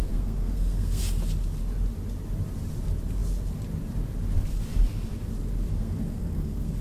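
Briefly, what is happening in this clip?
Car driving slowly, a steady low rumble of engine and tyre noise heard inside the cabin.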